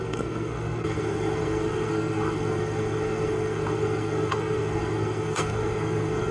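Small plastic clicks from handling a gaming mouse's plastic shell: a few faint ticks, then one sharp click near the end. A steady low hum runs underneath.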